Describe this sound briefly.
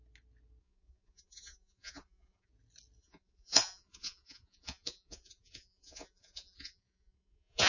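Metal pry tool clicking and scraping under a smartphone's small bottom circuit board as it is pried up off its adhesive.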